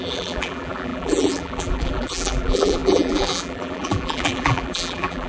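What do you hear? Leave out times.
Eating rice-noodle curry soup with a metal fork and spoon.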